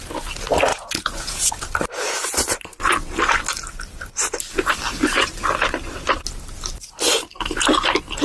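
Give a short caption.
Close-miked eating of boiled king crab: wet chewing and crunching as meat is pulled from the shell and bitten, with many quick sharp clicks and a few brief breaks between clips.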